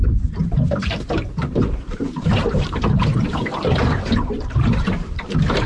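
Water slapping against the hull of a small aluminium boat, giving irregular low knocks and splashy noise.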